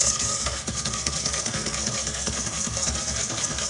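Wire balloon whisk beating egg yolks and sugar in a stainless steel bowl: a rapid, steady clatter of the wires against the metal.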